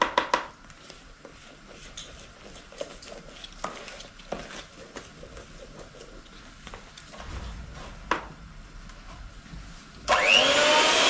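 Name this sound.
hand mixer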